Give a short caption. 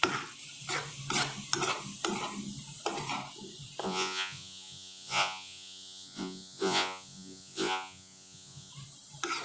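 Metal spoon scraping and knocking against a non-stick frying pan in quick, irregular strokes while stir-frying chayote and egg, with a steady sizzle from the pan underneath.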